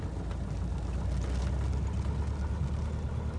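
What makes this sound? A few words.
airplane engine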